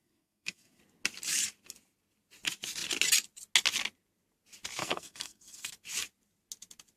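Hands handling and working flexible LED strips: several short bursts of scraping, crinkling noise, then a few light clicks near the end.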